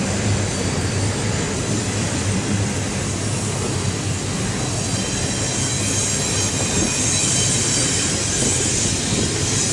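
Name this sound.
freight train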